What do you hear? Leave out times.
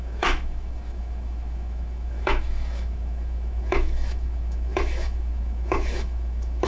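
Chef's knife slicing a ripe, peeled avocado thinly on a wooden cutting board.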